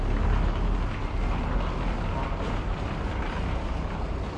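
Steady low rumbling background noise of walking through an airport boarding corridor, with faint footsteps and wheeled suitcases rolling on the floor.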